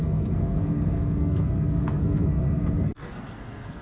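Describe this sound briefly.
Steady, loud engine and airflow noise of a jet airliner in flight, heard from inside the cabin, with faint steady whining tones over the low rumble.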